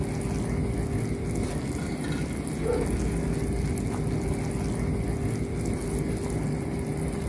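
Spiced sugar syrup boiling in a pot with koeksisters in it: a faint, steady bubbling.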